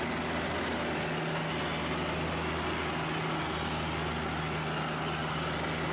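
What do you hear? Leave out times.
Kubota DC70 combine harvester's diesel engine running steadily as the machine cuts and threshes rice, a loud low drone over a constant hiss.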